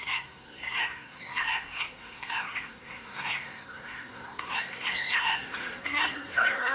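Birds calling: a run of short, rapid calls, about two a second, and near the end a louder call that sweeps down in pitch and back up.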